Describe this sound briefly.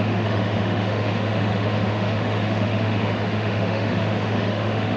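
Steady low hum with a constant background hiss that does not change.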